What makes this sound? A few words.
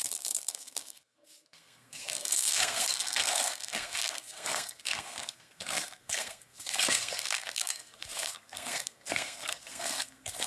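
cookie dough mixing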